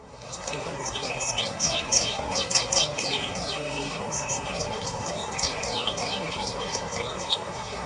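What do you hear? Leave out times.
A flock of small birds chirping busily, many quick short chirps overlapping without a break.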